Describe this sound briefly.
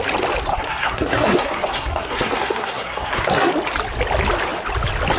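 Kayak paddling on calm water: the paddle blades dip and pull through the water.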